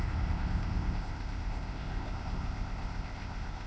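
Tractor's diesel engine idling with a steady low drone, the tractor stuck under a full load of sugarcane.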